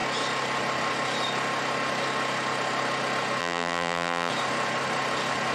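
Honda EU2200i inverter generator's single-cylinder engine running steadily on propane through a conversion kit.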